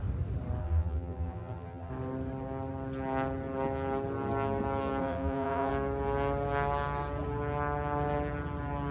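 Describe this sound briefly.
Propeller airplane flying past.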